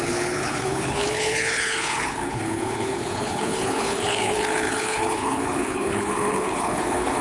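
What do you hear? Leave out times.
Late model stock cars racing on an oval, their V8 engines climbing in pitch again and again as the cars accelerate off the turns.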